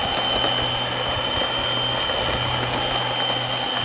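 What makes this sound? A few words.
ducted fan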